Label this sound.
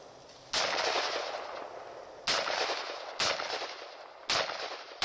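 gun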